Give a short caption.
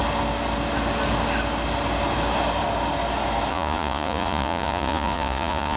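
Helsinki Metro M100 train running at steady speed, heard from inside the carriage: an even rumble of wheels on rail with a steady hum in several tones over it.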